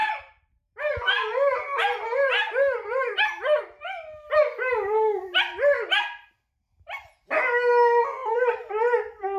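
Siberian husky 'talking': a fast run of yodelling woo-woo calls that swoop up and down in pitch several times a second, in phrases with two short pauses. After the second pause comes one longer held, howl-like call that breaks back into quick swoops.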